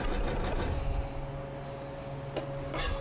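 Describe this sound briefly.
Chef's knife chopping fresh herb leaves finely on a wooden cutting board.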